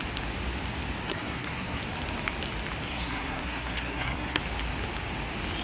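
Steady outdoor city background noise with a low rumble, a few faint clicks and brief high tones scattered through it.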